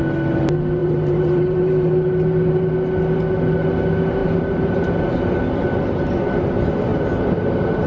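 Boeing 737 jet engines heard from inside the cabin: a steady whine over a loud rushing noise, its pitch slowly rising as the engines spool up for take-off. A brief click about half a second in.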